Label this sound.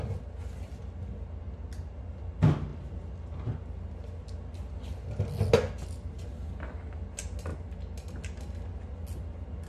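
ratchet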